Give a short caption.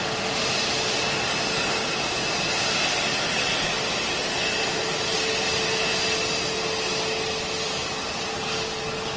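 Airbus A321neo's twin jet engines at taxi power as the airliner rolls past and away: a steady whine with a held mid-pitched tone over a rushing hiss.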